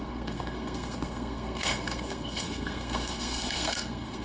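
Hands opening and handling an eyeshadow palette's box: a sharp click about two seconds in, a soft sliding rub, and a lighter click about four seconds in.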